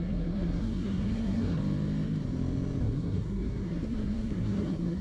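Ducati Hypermotard 796's air-cooled L-twin engine, breathing through a Termignoni exhaust, running steadily at road speed, with wind rush over the microphone.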